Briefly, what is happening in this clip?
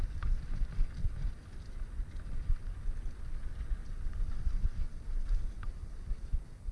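A mountain bike rolls over a leaf-covered dirt trail, making a continuous uneven low rumble from the tyres and the bike, with wind buffeting the microphone. A few faint light ticks or rattles come through.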